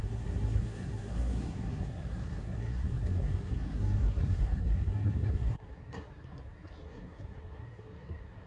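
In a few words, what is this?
car interior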